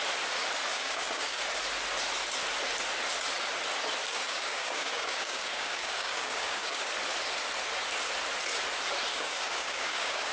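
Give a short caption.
Steady rain falling on a puddle and wet fallen maple leaves: a constant hiss with many sharp individual drop hits scattered through it.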